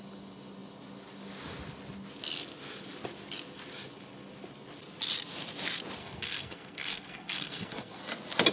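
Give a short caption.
Irregular clinks and knocks of hand tools and metal engine parts as the top end of a snowmobile's two-stroke engine is put back together.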